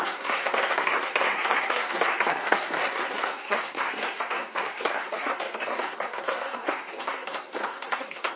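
Audience applauding, many hands clapping steadily, then dying down and cutting off abruptly near the end.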